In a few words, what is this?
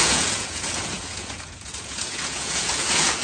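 packaging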